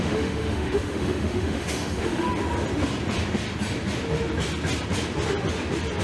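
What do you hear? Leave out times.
Freight train of covered hopper cars rolling past close by: a steady rumble of steel wheels on rail, with repeated clacking and short squeals from the wheels here and there.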